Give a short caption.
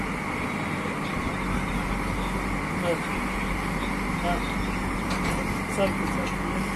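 Kirloskar diesel engine of a JCB 3DX backhoe loader running steadily under working load as the backhoe digs, with a few short sharp knocks.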